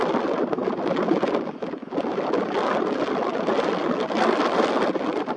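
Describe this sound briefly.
Steady rushing of wind on the microphone mixed with choppy harbour water, surging and easing in gusts. No distinct engine note from the passing tug stands out.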